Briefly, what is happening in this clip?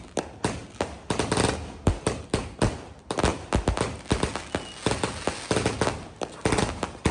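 Dragon Fireworks 'Crown of Ages' 82-shot firework cake firing.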